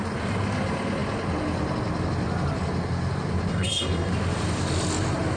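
Steady road and traffic noise from inside a moving car, with a low rumble. About three and a half seconds in, a short, sharp, high-pitched sound stands out as the loudest moment.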